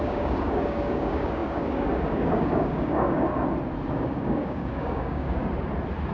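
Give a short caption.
Jet engines of a narrow-body twinjet airliner climbing out at takeoff thrust.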